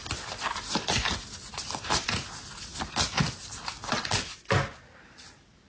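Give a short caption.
A deck of oracle cards shuffled by hand.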